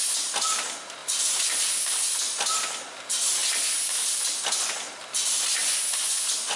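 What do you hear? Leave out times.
APH 01-2W horizontal doy-pack form-fill-seal machine running its cycle on zip-lock stand-up pouches.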